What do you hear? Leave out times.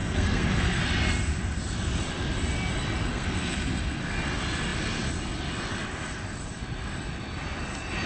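Jet airliner taking off and climbing away: a steady, loud rumble of its engines at takeoff power, swelling and easing slightly.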